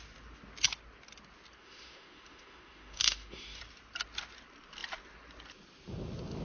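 Dry twigs and grass stalks being snapped and handled over a pile of bamboo sticks: a few sharp cracks, the loudest about two and a half seconds in. In the last second or two a low rumbling noise comes in.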